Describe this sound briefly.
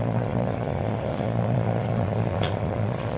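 NE 81 diesel railcar under way.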